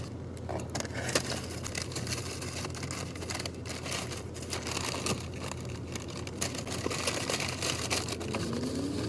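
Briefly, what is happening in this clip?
Automatic car wash heard from inside the car.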